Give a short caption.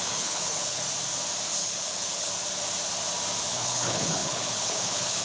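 Compressed-air spray gun hissing steadily as it sprays a coat of lacquer onto a wooden door.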